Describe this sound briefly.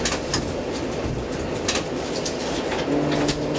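Tvärbanan A32 tram running on its rails, heard from inside at the front: a steady rumble of wheels on track with scattered clicks.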